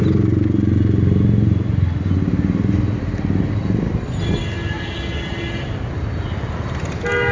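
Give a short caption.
City road traffic heard on the move.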